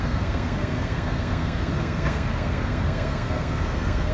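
Diesel lorry engines running steadily, driving the hydraulics of hiab lorry-loader cranes during a tandem lift.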